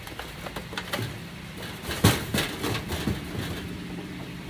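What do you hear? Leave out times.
Thin aluminum sheet pans crinkling and tapping as they are pressed and shaped against a wire tomato cage: a scatter of light clicks and knocks.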